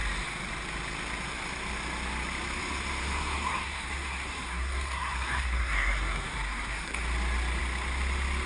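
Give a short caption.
Go-kart running at speed around a track, heard from a camera mounted on the kart, with a low rumble of wind buffeting the microphone that comes and goes.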